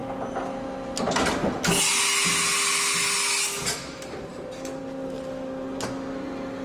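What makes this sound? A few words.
machinery hum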